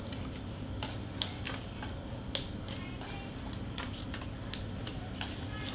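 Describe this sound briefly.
Scattered sharp clicks and taps of cardstock pieces and foam tape being handled and pressed down on a craft table, over a low steady hum.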